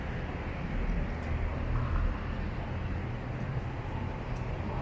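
City street traffic: a steady low rumble of passing cars, swelling a little a second or two in.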